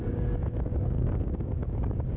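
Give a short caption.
McLaren Senna's twin-turbo V8 pulling up through the revs several times, with sudden drops in pitch at the upshifts. Heavy wind buffeting on the exterior-mounted microphone runs underneath.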